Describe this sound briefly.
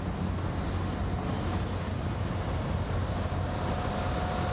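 Passenger train cars rolling past on jointed track with a steady rumble. Brief high wheel squeals come through.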